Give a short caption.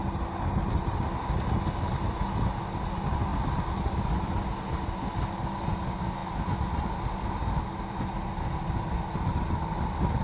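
ALn 668 diesel railcar running along the line.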